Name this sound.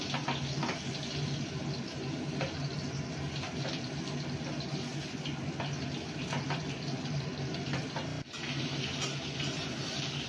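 frying food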